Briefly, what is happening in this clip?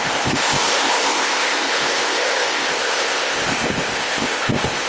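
Steady rush of sea surf and wind, with a few brief low buffets of wind on the microphone.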